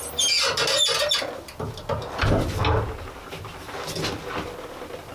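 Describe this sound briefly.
A hot steel rod held in a leg vise scraping and knocking against itself and the vise as it is bent and pulled round into a knot by hand: irregular scrapes and clanks.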